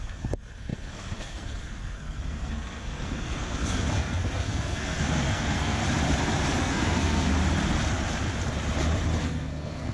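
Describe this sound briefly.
Toyota LandCruiser 76 series 4.5-litre turbo-diesel V8 working at low revs as it crawls over rough off-road tracks, with wind noise on the microphone.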